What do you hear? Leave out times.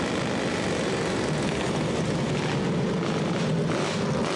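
Several racing cars and racing motorcycles idling and blipping their throttles together.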